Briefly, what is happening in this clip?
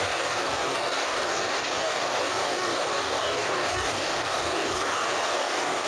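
R160 subway train pulling away along the elevated track.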